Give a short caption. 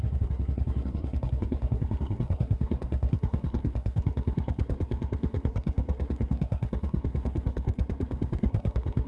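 Royal Enfield Classic 350 BS6 single-cylinder engine idling through a slash-cut exhaust, an even, fast beat of exhaust pulses.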